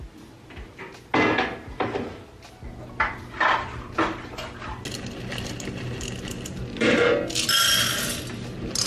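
A red saucepan and a kitchen utensil clinking and knocking on a gas stove's cast grate, a string of separate knocks followed by two longer scraping stretches near the end.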